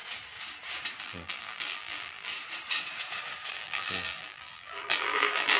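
Tin-can bird-scaring rattles on a rope line across a rice field, clattering as the rope is pulled to drive birds off the ripening rice. The clatter gets loudest near the end.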